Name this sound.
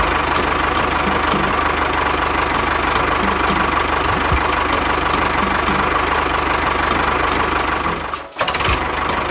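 motor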